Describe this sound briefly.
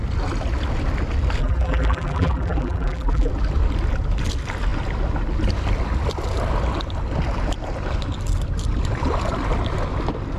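Wind buffeting the microphone over the wash of sea waves: a heavy, steady rumble with a hiss on top, broken by many small clicks and knocks.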